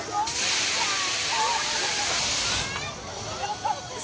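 Amusement ride letting off a loud hiss of compressed air, starting abruptly about half a second in and cutting off just before three seconds, over the voices and calls of the crowd and riders.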